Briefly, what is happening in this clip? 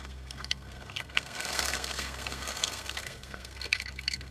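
Water and mud sloshing and splashing.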